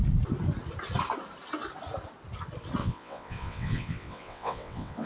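Seawater sloshing and splashing irregularly among concrete tetrapods, with wind buffeting the microphone for the first half-second.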